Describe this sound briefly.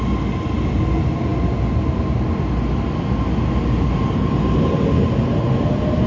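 EMU3000 electric multiple unit accelerating out of an underground station platform: wheels running on the rails and the electric traction motors whining, one tone rising in pitch as the train picks up speed.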